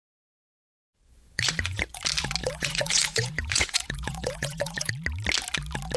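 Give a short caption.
Liquid dye squeezed from a plastic squeeze bottle into a toy water pistol's fill hole, squirting and gurgling in uneven spurts.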